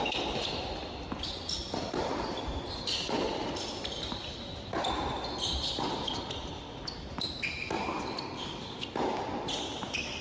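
Tennis rally on a hard court: sharp racket-on-ball hits about every two seconds, mixed with ball bounces, and sneakers squeaking on the court surface between the shots.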